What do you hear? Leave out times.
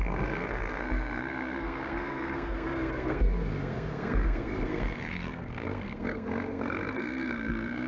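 Sport ATV engine at race pace, its revs climbing and dropping again and again through gear changes and corners. Heavy low buffeting rumbles come and go on the onboard microphone.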